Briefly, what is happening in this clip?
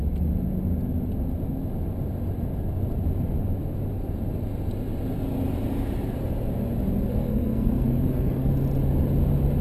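BMW 118d's four-cylinder turbodiesel heard from inside the cabin while driven hard on a track, its engine note climbing in pitch several times and dropping back, over a constant heavy tyre and road rumble.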